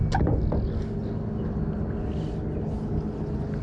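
A boat motor running with a steady hum, with a few sharp knocks about half a second in.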